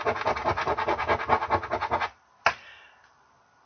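Coin scraping the coating off a lottery scratch card in quick, rapid strokes, stopping abruptly a little over two seconds in; a single sharp click follows, then near silence.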